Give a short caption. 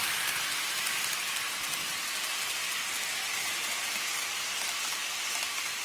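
TOMIX E259 Narita Express N-gauge model train running on sectional track laid on a wooden floor: a steady rolling hiss and whir of wheels and motor.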